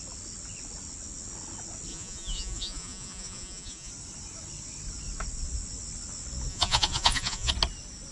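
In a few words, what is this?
insects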